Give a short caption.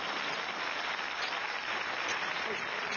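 Studio audience laughing and applauding in a steady, continuous wash of noise.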